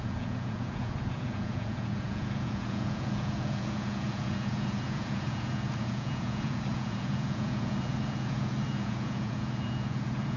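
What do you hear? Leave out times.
Claas Lexion 740 combine harvester running steadily under load while cutting wheat, a steady low engine drone.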